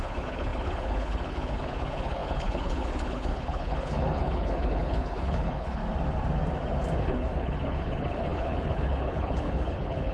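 Fishing boat's engine running steadily, with a few faint light taps over it.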